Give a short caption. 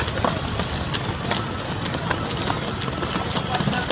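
Many quad roller skates rolling on a concrete rink: a steady low rumble of hard wheels with frequent clicks and clatter. Children's voices call out over it.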